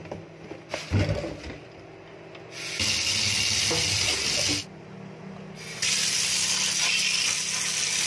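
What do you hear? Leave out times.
Irregular knocks and rustling as fruit and vegetables are handled and dropped into a stainless steel sink.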